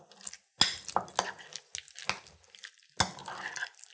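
A utensil stirring a thick goat cheese and dried cranberry stuffing in a bowl, with several sharp knocks and scrapes against the bowl and soft mixing between them.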